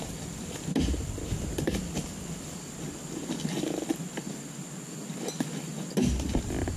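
Long-handled harvesting chisel chopping into the base of an oil palm frond stalk: several dull chops at irregular intervals, the heaviest about five and a half seconds in.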